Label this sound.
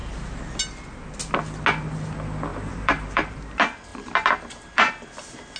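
metal pan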